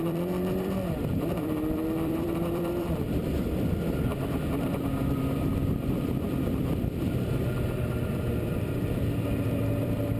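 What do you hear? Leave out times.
A Honda CBR600F4i's inline-four engine under way.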